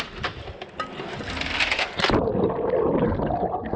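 A diver going over the side of a dinghy into the sea: splashing at the surface, then about two seconds in the sound turns muffled, with bubbling and gurgling heard from underwater.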